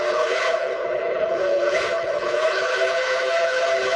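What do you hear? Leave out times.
Geared steam locomotive's whistle blowing several notes at once.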